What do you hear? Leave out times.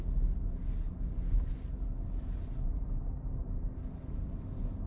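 Car driving, heard from inside the cabin.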